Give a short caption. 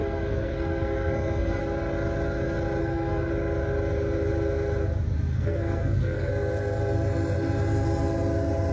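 Union Pacific freight train's diesel locomotive sounding its multi-note chord horn in two long blasts for the grade crossing.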